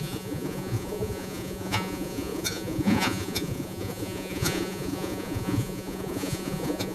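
Metal serving tongs and spoons clinking against buffet serving dishes and a plate: a handful of short, sharp clinks scattered over a low murmur of voices.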